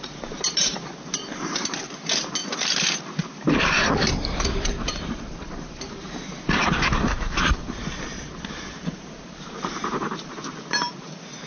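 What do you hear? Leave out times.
Metal horseshoes clinking and clanking as they are picked from a truck's shoe rack and handled. Scattered sharp clinks and knocks run throughout.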